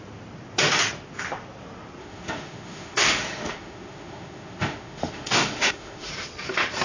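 A series of sharp taps and crackles a second or more apart, then quicker, softer crackling near the end as a sheet of stiff red paper is handled.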